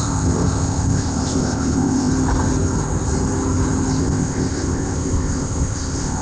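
Steady low droning hum with a thin, constant high-pitched whine over it.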